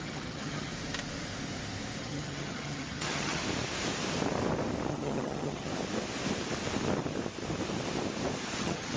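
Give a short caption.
A waterfall in full flood: a steady, loud rush of heavy, muddy water pouring down the rock face.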